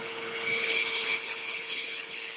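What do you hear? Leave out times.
Power tool working wood: a steady motor hum under a loud, rasping hiss of cutting or sanding that comes and goes in long stretches, with a few short breaks where only the motor carries on.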